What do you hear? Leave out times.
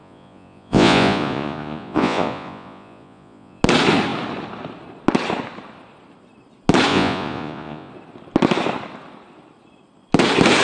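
Brothers Pyrotechnics 'Honky Tonk Town' 500 g nine-shot firework cake firing.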